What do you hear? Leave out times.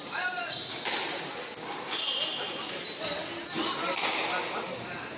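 Squash rally: the ball hit sharply off rackets and the walls several times.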